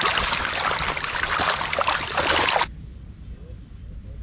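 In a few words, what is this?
water splash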